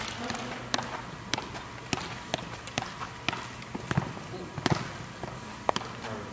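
A football being juggled on the feet and body: irregular sharp taps of the ball, roughly one or two touches a second.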